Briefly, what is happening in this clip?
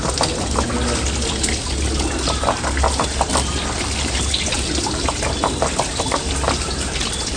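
Water pouring and trickling off a turning water wheel: a steady trickle with a constant patter of small splashes and drips.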